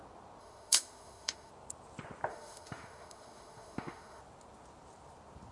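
Compound bow shot, a Hoyt: one sharp, loud crack of the string and limbs as the arrow is released about half a second in, followed by a few lighter clicks and knocks.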